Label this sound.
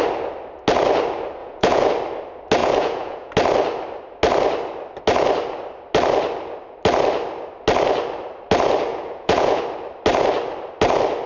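pistol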